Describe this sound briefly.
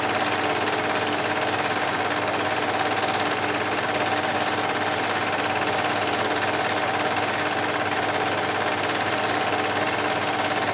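Film projector running: a steady mechanical clatter with an even hum, unchanging throughout.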